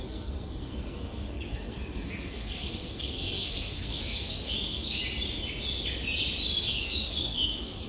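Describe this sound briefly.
Dense chorus of many small birds chirping and twittering, overlapping continuously, over a steady low background noise.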